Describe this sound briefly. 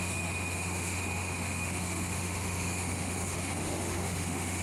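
Truck-mounted borewell drilling rig running steadily: a low engine and air-compressor drone with a thin steady whine above it, and the hiss of compressed air blowing cuttings and water up out of the borehole.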